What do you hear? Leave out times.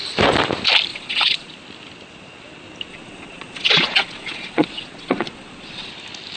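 A multi-pronged fishing spear splashing into shallow water several times, with water sloshing and dripping as it is lifted out. A steady faint high hiss runs underneath.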